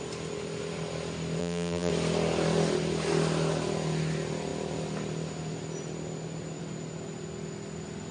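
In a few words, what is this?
vehicle engine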